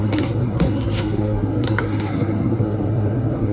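Tarot cards being drawn off a deck and laid on a table: a few short, soft card clicks and slaps in the first half or so, over a steady low hum.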